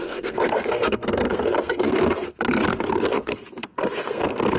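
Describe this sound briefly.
Scraping and rubbing of plastic console trim being worked at by hand.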